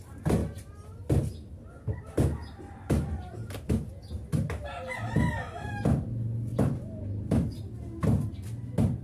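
A rooster crowing once, about three and a half to five and a half seconds in, over a regular series of sharp knocks about every three-quarters of a second.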